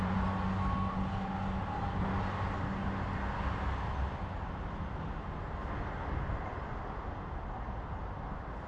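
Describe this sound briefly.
City road traffic: a steady wash of passing vehicles.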